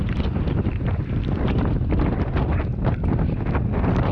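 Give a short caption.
Motor scooter riding on wet roads: a low engine drone under gusty wind rumble on the microphone.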